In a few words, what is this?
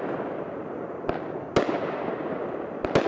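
firework cake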